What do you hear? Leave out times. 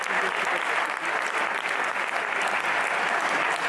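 Audience applauding.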